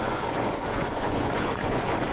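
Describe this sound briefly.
Steady rushing rumble of a fat bike ridden over a frozen, rutted winter trail, with wind rushing over the camera microphone.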